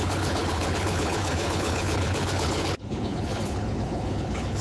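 Concrete mixer's engine running loudly with a fast, even rattle and a deep hum. About three seconds in the sound cuts off abruptly and a similar engine sound carries on a little quieter.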